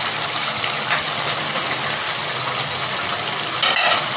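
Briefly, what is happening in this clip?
Chicken karahi gravy bubbling and sizzling steadily in a steel pot.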